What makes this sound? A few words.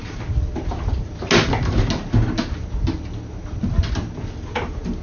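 cabinet door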